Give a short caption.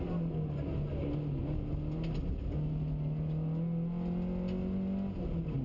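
The 1400cc engine of a Mark 2 Astra rally car, heard from inside the cabin at speed.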